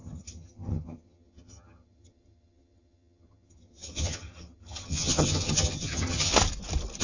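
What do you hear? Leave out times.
Metal pliers and a lure's hooks clicking, rattling and scraping while a snapper is unhooked in the bottom of a kayak.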